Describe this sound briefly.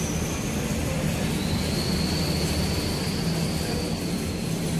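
Steady low rumble and hum of vehicles.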